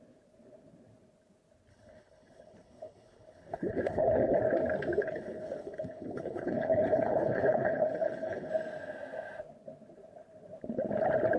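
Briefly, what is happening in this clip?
Scuba exhaust bubbles rushing out of a regulator, recorded underwater.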